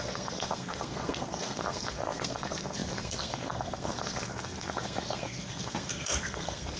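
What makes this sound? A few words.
utensils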